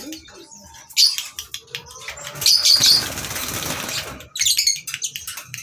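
A flock of caged lovebirds chattering in rapid, shrill, high chirps, with a burst of wing flapping from about two to four and a half seconds in.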